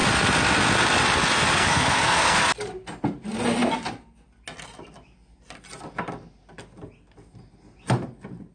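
Electric jigsaw cutting through a composite-steel plate, a steady rasping run that stops abruptly about two and a half seconds in. Scattered clicks and knocks follow as the plate and bar clamps are handled, with one sharp knock near the end.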